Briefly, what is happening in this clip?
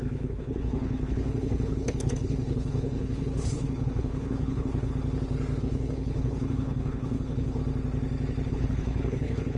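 KTM 1090 Adventure R's V-twin engine running at low speed.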